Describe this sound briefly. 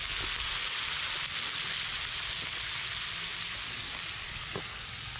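Pieces of duck for adobo frying in oil in a steel wok over a wood fire.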